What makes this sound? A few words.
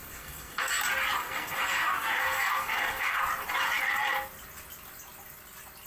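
spoon stirring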